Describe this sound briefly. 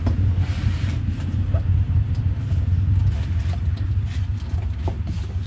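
A steady low rumble throughout, with a few faint clicks and taps of a small jar of anti-seize being opened and a brush dipped into it.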